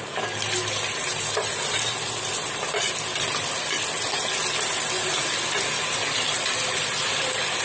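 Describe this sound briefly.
Rice-flour chips deep-frying in hot oil in a kadai on a low flame: a steady, high sizzling hiss, with a few sharp clicks scattered through it.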